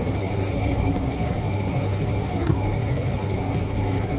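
Hydraulic pump unit of a compression testing machine running with a steady hum as it slowly loads a timber specimen. A single faint click comes a little past halfway.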